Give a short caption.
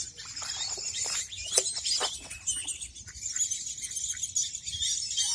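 Many small birds chirping and twittering together in a dense, continuous high-pitched chorus, with occasional short lower calls mixed in.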